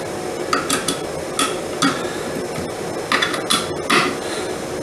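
Small metallic clicks and taps of a precision screwdriver turning the screws that hold the metal bayonet mount on a Samyang 14 mm lens, in irregular clusters, the loudest about three and a half seconds in.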